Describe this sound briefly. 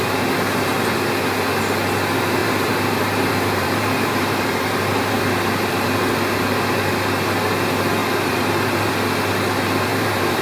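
Steady hum and whir of running machinery, unchanging throughout, with a strong low hum beneath.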